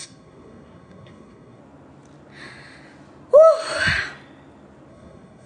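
A woman's breathing between words: a short breath out at the start, a faint breath about two and a half seconds in, then a brief voiced sigh with a breathy tail about three and a half seconds in.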